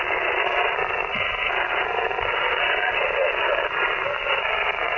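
Shortwave receiver audio from a web SDR tuned to the 27 MHz CB band in upper sideband: a steady band-limited static hiss with faint, garbled voice-like sound in it.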